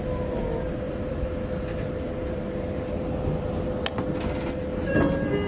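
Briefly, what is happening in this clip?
Meitetsu Seto Line electric train heard from just behind the driver's cab: a steady low rumble with a constant hum.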